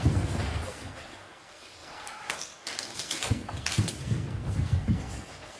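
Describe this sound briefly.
A group of karateka performing kata Saifa in unison: bare feet stepping and stamping on a wooden floor.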